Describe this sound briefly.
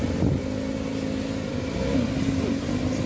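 Porsche 911 Speedster's naturally aspirated 4.0-litre flat-six idling at a crawl, with short throttle blips.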